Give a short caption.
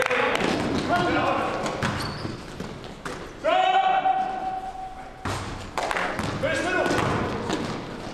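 Basketball game sound in a gymnasium: a ball bouncing on the court with repeated thuds, and players' voices calling out over the play.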